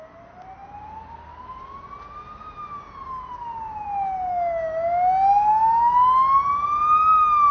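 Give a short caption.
Emergency vehicle siren in a slow wail.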